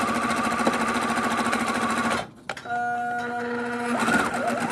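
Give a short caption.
Electric sewing machine stitching a zipper onto a t-shirt.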